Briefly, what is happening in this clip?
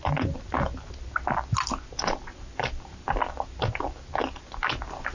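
Close-miked chewing of a chewy, cream-filled rice cake (cream tteok).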